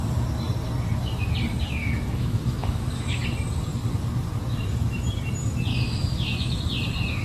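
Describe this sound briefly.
Birds chirping, many short calls scattered throughout, over a steady low outdoor rumble.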